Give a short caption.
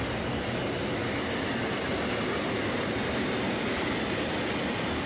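Container freight wagons rolling past close by: a steady, loud rumble and rattle of steel wheels on the rails, with faint high ringing tones from the wheels.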